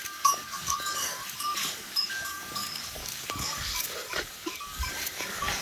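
A pen of goats heard faintly, with thin, bell-like ringing tones scattered through and a few low thumps in the second half.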